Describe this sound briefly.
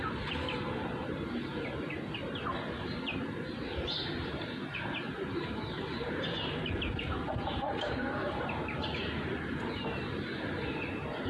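Hens and roosters clucking and calling on and off.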